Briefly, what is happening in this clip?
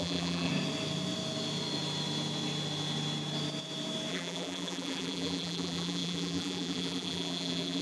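Vertical machining centre cutting a metal shaft turned on its fourth-axis rotary table, with a steady high spindle whine and flood coolant splashing over the work.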